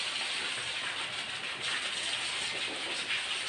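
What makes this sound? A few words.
blow dryer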